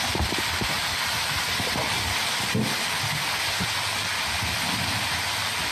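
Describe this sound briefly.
Marinated chicken pieces sizzling in hot oil in a nonstick frying pan: a steady frying hiss with a few sharp clicks and pops.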